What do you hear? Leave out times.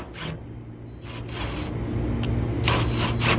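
Cordless DeWalt impact driver working on the blower shaft bearing to loosen it for removal, in short bursts of rapid hammering separated by pauses, over a steady low hum.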